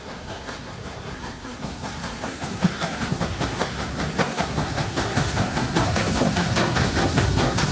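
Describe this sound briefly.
Steam locomotive 3801, a NSW C38 class 4-6-2 Pacific, approaching and passing close by, its exhaust beating in a fast, even rhythm that grows steadily louder as it nears, with a hiss of steam.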